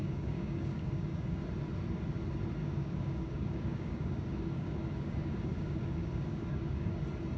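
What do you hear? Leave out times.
Cabin noise of a Boeing 777-300ER in flight, heard from a window seat beside the wing. Its GE90 engines and the airflow make a steady, unchanging drone with several constant hums in it.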